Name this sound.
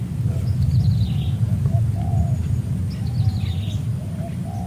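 bird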